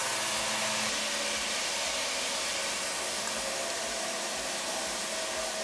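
Steady air-rushing noise of a running workshop blower, such as a dust extractor or fan. A low hum under it cuts off about half a second in.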